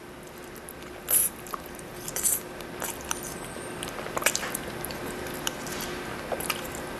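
Close-miked eating of spaghetti: noodles slurped in and chewed, with short wet mouth clicks and smacks scattered through, over a faint steady hum.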